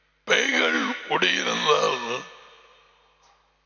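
A man speaking briefly through a headset microphone, a short phrase of about two seconds, its echo dying away into silence.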